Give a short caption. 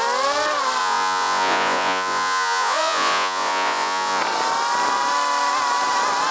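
Quadcopter drone's propellers whining close to the microphone.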